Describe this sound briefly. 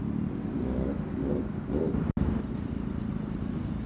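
Sport motorcycle engines idling and revving in road traffic, with pitch rises and wavers as throttles are blipped.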